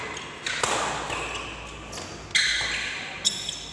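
Badminton rackets striking the shuttlecock in a rally: about five sharp smacks at uneven intervals, each echoing briefly in a large hall.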